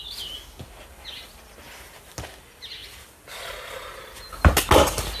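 A football struck with the foot during a flick-up: two sharp thuds a quarter-second apart near the end, after a few faint light taps.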